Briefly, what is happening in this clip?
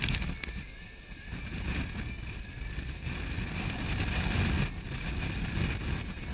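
Strong wind of 35 to 45 knots buffeting the microphone over the rush and slosh of big waves along a sailing yacht's hull, the noise rising and falling in gusty surges.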